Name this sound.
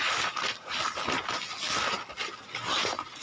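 paper pages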